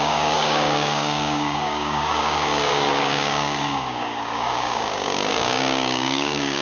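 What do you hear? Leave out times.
Sports quad bike engine running at high, steady revs.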